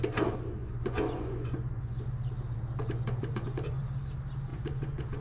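Small clicks and taps of metal and plastic parts on a chop saw being handled and adjusted by hand, several a second, over a steady low hum.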